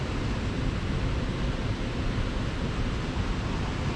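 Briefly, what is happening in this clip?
Steady rushing of river water.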